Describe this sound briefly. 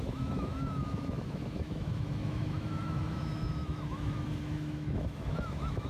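Snowmobile engine running steadily as it tows an inflatable banana boat across the snow, its pitch drifting slightly, with wind buffeting the microphone throughout.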